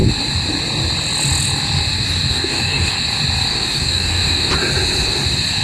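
Steady, high-pitched chorus of night insects, several even tones held without a break. A brief thump sounds just after the start.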